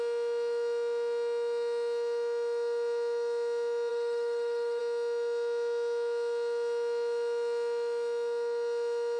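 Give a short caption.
Sentry 10V electromechanical outdoor warning siren sounding a steady alert tone, loud and holding one pitch without rising or falling.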